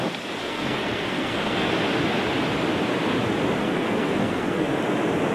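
Ocean surf breaking and washing over rocks: a steady rushing wash of water.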